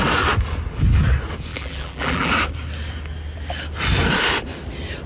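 Tiger chuffing: five short, breathy puffs through the nose, unevenly spaced. Chuffing is the tiger's friendly greeting sound.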